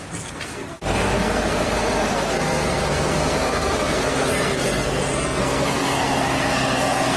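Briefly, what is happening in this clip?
Heavy diesel engine of a construction machine running loud and steady.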